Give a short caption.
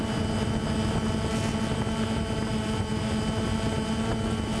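Camera drone's rotors humming steadily in flight, heard close up from the drone itself: an even whine made of several fixed tones over a rushing noise.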